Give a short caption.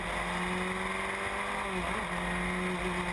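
Van Diemen Formula Renault single-seater's four-cylinder racing engine at full race pace, heard from the cockpit. Its pitch climbs through each gear and drops sharply at every upshift.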